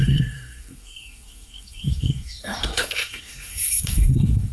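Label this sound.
engine bay work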